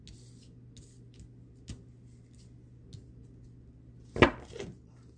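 Tarot cards being drawn and handled on a table: faint ticks and taps, with one sharp knock about four and a half seconds in.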